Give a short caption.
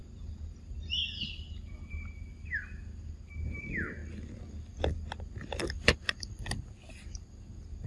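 Forest birds calling: repeated short chirps and a few falling whistles over a low, steady background noise.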